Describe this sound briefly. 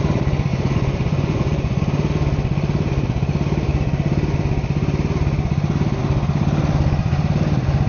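The small engine of a Mahindra MP 461 walk-behind rice transplanter running steadily in a wet paddy, with a regular pulsing beat from the machine under the hum.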